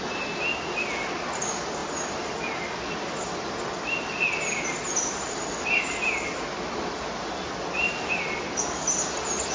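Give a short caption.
Woodland birds calling.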